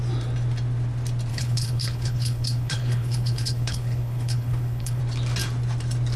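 Small screws, washers and a precision screwdriver clicking and clinking against a robot car chassis as screws with lock washers are driven in by hand, in scattered light clicks with a few sharper ones, over a steady low hum.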